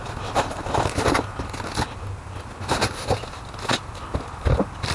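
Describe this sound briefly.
Packaging being handled and opened.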